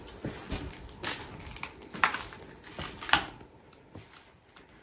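Footsteps with light crunching and scuffing on the floor, about one every half second, dying away after about three and a half seconds.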